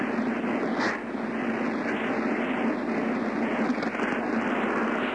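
Steady hiss with a low hum from an open telephone line on a 911 call recording.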